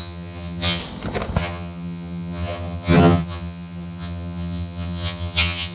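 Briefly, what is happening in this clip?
Handling noise from a plastic speaker housing being moved, turned over and set down on a table: scattered thunks, knocks and small clicks.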